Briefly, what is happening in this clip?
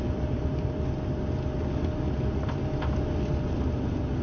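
Road and engine noise of a moving car heard from inside the cabin: a steady low rumble.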